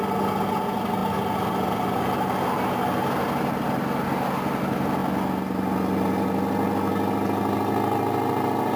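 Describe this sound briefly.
Scania 164 580's V8 diesel engine pulling steadily at around 1,400 rpm, heard from inside the cab, its drone shifting in pitch a few times.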